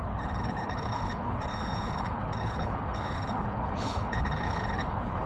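Handheld metal-detecting pinpointer probe in a dug hole, sounding a high-pitched buzzing tone that switches on and off in short runs with brief gaps as it alerts on metal in the soil, over steady background noise.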